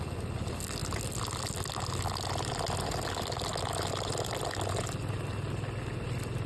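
Water poured into a pot of cooking rice for about four seconds, starting about half a second in, topping it up so the rice doesn't burn. A steady low hum runs underneath.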